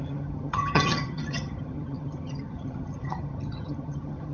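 Jellied beef bone broth pouring out of a glass jar into another glass jar, sliding and plopping softly in the glass, with a light glass clink about a second in. A low steady hum underneath.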